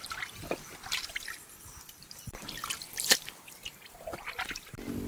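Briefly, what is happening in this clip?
Water splashing and dripping as a dip net is swept and lifted through a shallow stream, with wading steps.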